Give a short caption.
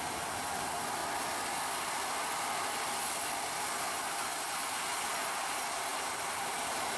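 Jet airliner turbofan engines running: a steady, loud rush with a constant high-pitched whine over it.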